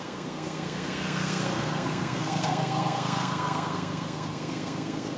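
A motor vehicle's engine running, a steady low hum that grows louder from about half a second in and is loudest around the middle.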